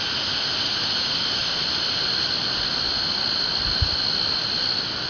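Steady high-pitched insect drone, like a summer chorus of crickets or cicadas, holding an even pitch without pause.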